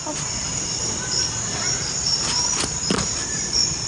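Insects chirring steadily at a high pitch, with a single sharp thump about three seconds in.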